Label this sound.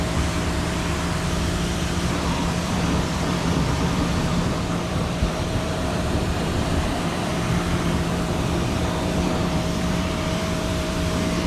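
pressure washer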